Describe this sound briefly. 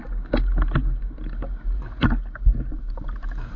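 Water sloshing and splashing against a GoPro's waterproof housing held at the sea surface, heard muffled over a steady low rumble.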